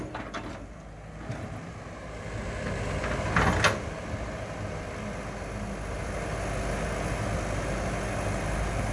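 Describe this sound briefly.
Caterpillar E120B hydraulic excavator's engine running steadily as it digs.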